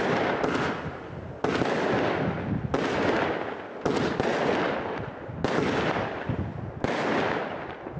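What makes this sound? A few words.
fireworks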